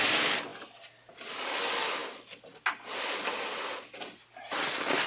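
Wooden platform bed frame on plastic glide pads sliding across carpet, shoved four times, each push a scrape about a second long, with a few light knocks near the end.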